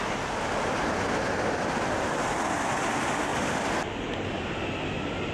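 Surf washing onto a sandy beach, with wind on the microphone, as a steady rushing noise that cuts off abruptly about three and a half seconds in to a quieter outdoor background.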